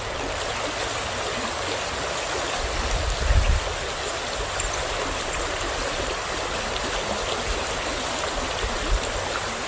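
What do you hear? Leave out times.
Creek water flowing steadily over a shallow bed, an even rushing hiss. A few low thumps.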